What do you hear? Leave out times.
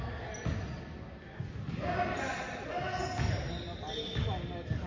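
A basketball bouncing on a hardwood gym floor, with voices echoing in the large gym.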